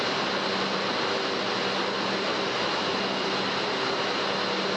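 Steady factory machinery din: an even rushing noise with a low steady hum, unbroken and without separate knocks or impacts.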